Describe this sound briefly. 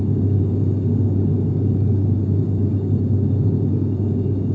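Steady drone of an airliner in flight, heard from inside the passenger cabin: engine and airflow noise.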